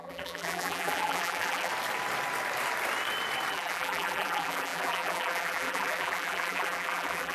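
Theatre audience applauding, swelling up about half a second in and then holding steady, with a few voices calling out over the clapping.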